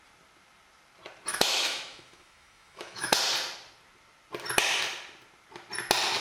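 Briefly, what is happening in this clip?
Wood chisel paring waste out of notches across a row of pine slats.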